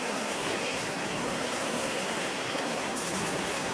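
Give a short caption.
Air horn of a Norfolk Southern SD70M-2 diesel locomotive sounding three blasts for a grade crossing.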